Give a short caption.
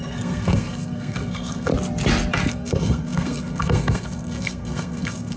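Salmon patty mixture being stirred and mashed in a mixing bowl: irregular clicks and knocks against the bowl, over a steady low hum.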